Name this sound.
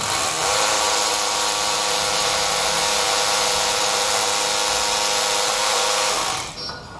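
drill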